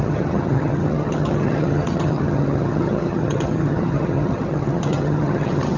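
Computer mouse button double-clicking: four quick pairs of sharp clicks, spread over a few seconds, over a low steady hum.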